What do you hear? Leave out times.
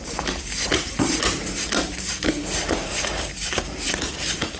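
Board game cards being handled and set down on a table.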